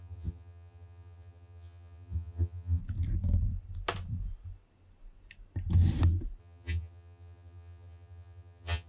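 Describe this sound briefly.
Scattered thumps, scuffs and clicks of a cat playing with a ribbon wand toy on foam floor mats.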